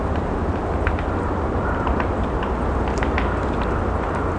Vastse-Kuuste, Põlva County, Estonia - Wind in forest
Wind in trees, woodpecker.